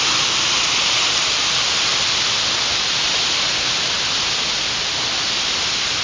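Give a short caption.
River water pouring over a stone weir: a steady, loud rushing of falling water.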